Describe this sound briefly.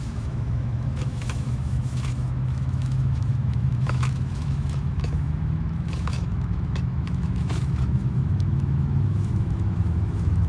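Scattered clicks and rattles of lures and trays being rummaged through in a plastic tackle box, over a steady low rumble.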